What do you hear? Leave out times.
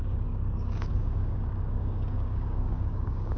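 Steady low rumble of a canal narrowboat's engine as the boat passes.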